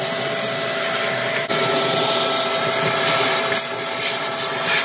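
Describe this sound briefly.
Vacuum cleaner running steadily with a whine, its crevice nozzle sucking dirt and debris off a wooden floor.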